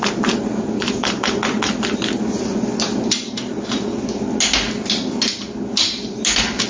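Torque wrench ratcheting and clicking on the main bearing cap bolts of a Mazda 1.8 BP engine block as they are torqued down: an irregular run of sharp metallic clicks over a steady low background hum.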